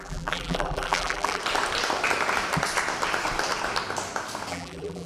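Audience applauding: dense clapping that starts suddenly, holds for about five seconds and dies away near the end.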